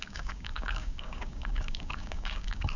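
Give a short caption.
A small dog eating black beans off a wooden board, recorded close to a sensitive microphone: irregular chewing and licking, many small clicks in no steady rhythm.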